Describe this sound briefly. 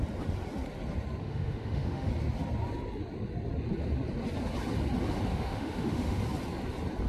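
A large flybridge motor yacht pushing through breaking inlet waves: a steady low rumble of its engines mixed with churning surf and spray crashing against the hull.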